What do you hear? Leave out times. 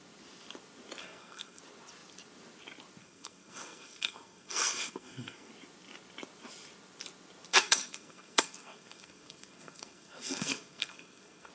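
A person chewing big mouthfuls of pizza, with scattered sharp clicks and short noisy bursts.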